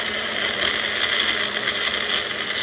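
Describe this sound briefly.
Magic Bullet blender motor running steadily, blending a liquid smoothie of cream, almond milk and hemp seeds.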